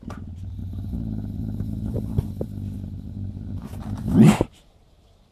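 Eurasian lynx making a low, steady rumble close up, broken by a short loud sound about four seconds in, after which it stops.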